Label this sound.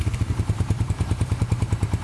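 motorcycle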